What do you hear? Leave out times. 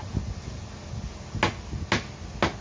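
A hand-made knife blade chopping into a wooden plank again and again, in a chop test of the knife's heat treatment.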